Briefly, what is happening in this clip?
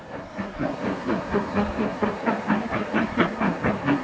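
Steam-hauled train under way: carriage wheels clattering over the rail joints along with the running noise of the train.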